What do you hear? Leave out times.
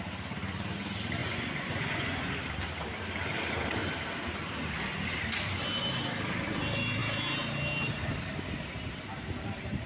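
Street ambience: indistinct voices and traffic noise.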